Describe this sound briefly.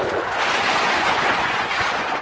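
Rushing wind and road noise from a motor scooter ride at highway speed, rising and falling as the airflow over the microphone changes.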